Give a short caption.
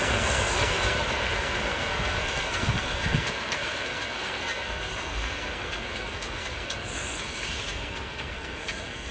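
Freight train of open wagons rolling away on the rails, wheels clattering over the track.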